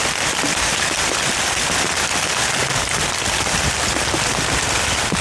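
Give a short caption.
Light rain falling on the leaves and leaf litter of a hardwood forest.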